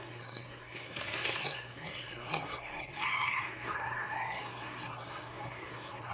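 Small birds chirping, many short high notes repeated through the whole stretch, with soft scraping and crunching of a hand pressing loose potting soil into a plastic pot, loudest about a second in.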